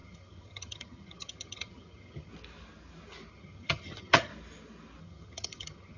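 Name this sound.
computer keyboard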